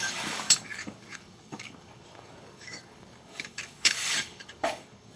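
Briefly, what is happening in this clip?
Irregular light metal clinks and knocks of hand tools and steel parts being handled at a foundation pier, with bursts of rustling and scraping.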